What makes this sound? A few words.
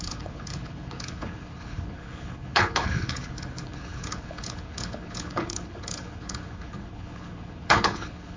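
ratchet wrench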